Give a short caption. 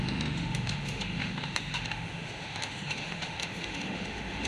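A cat crunching dry kibble from a plastic dish.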